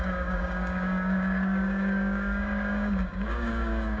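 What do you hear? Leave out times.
Group N (N3-class) rally car at speed on a special stage, heard from inside the cabin. The engine runs hard at high revs.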